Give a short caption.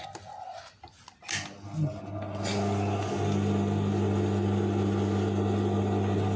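A dove coos over and over in the background while small clicks of handling sound.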